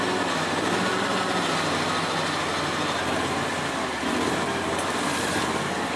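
Max IV 6x6 amphibious ATV's engine running steadily as the vehicle drives along, heard from on board.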